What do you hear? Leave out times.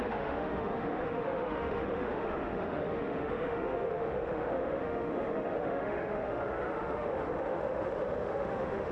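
Twin jet engines of an F-15 fighter at high power as it climbs and banks away from a low approach go-around: a loud, steady rushing jet noise.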